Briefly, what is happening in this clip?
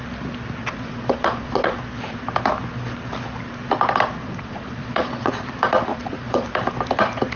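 Pembroke Welsh corgi puppy eating from a stainless steel bowl: irregular clicks and clinks against the metal bowl.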